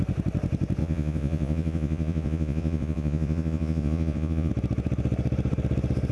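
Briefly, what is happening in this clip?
Kawasaki Ninja 650R's parallel-twin engine running at low revs on a slow ride, steady.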